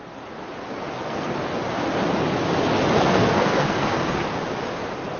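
A rush of noise, a wind-like whoosh, that swells up to a peak around the middle and then fades away.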